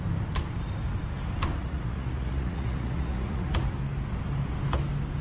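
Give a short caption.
A cleaver chopping roast pork on a wooden chopping block: four sharp chops, each knocking on the block, over a steady low rumble of road traffic.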